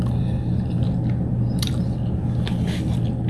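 Close-miked chewing of a mouthful of soft macaroni and cheese, with a few short wet mouth clicks, over a steady low hum.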